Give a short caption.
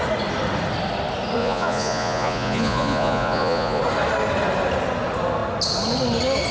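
A basketball bouncing repeatedly on a hardwood gym floor, with a steady murmur of players' and spectators' voices echoing in a large hall.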